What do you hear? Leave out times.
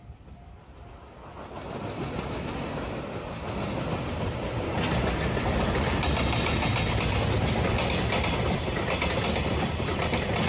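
Freight train passing close by, its wheels clattering over the rails.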